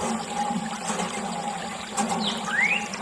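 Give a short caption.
A thin jet of water sprays and splashes onto small toy vehicles and the wet ground, with a steady hum underneath.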